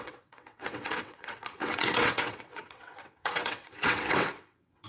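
Small scissors snipping at a clear plastic clamshell tray, the stiff plastic crackling and clicking in several short bursts. The loudest bursts come about two seconds in and again past the four-second mark.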